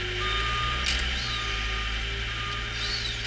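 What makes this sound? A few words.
reversing alarm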